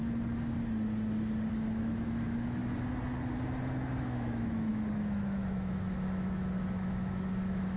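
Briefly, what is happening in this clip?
Onboard recording of a brushless electric motor (2212 1400KV) spinning an 8x6 APC propeller in flight, a steady motor-and-prop drone with wind noise rushing over the microphone.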